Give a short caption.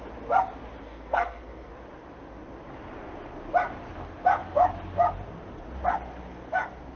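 A dog barking repeatedly at a passer-by from behind a gate, in runs of two to five barks with short pauses, over a low background rumble.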